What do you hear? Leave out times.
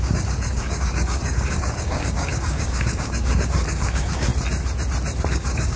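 Leg-driven wooden fire plow.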